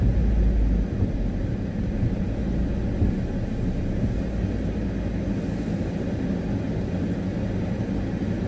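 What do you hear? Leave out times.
Car driving on wet city roads, heard from inside the cabin.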